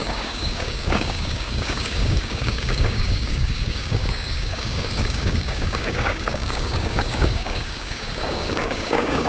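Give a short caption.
Wind buffeting the microphone of a camera on a mountain bike riding rough singletrack, with scattered rattles and knocks from the bike over the trail.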